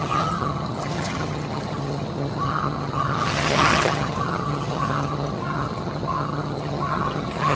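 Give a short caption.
Gentle harbour waves lapping against the shore.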